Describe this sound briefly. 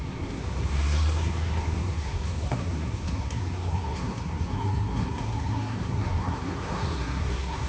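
Street traffic close by: car and motorbike engines running past with a steady low rumble.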